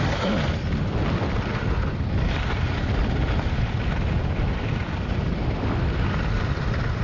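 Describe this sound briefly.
Wind buffeting the microphone of a skier's point-of-view camera during a fast run, with skis hissing over the groomed snow.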